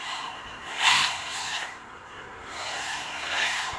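Riot250r FPV racing drone's motors whining, their pitch gliding up and down with throttle. The sound is loudest about a second in, as the drone passes close, and swells again near the end.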